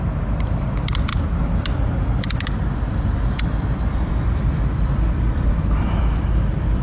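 Steady low rumble of wind on the microphone, with a few short sharp clicks between about one and three and a half seconds in as a tape measure is handled against a sheepshead on the kayak's plastic deck.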